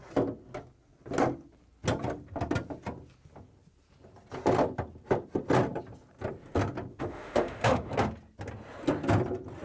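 Plastic freezer basket being fitted onto metal drawer slide rails: a run of clicks, knocks and rattles as its tabs are seated in the rail cutouts.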